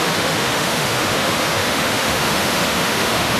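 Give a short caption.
Waterfalls on the River Swale.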